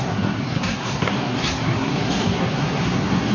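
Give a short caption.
Steady low rumble of a motor vehicle engine running nearby, with several short hissing noises over it.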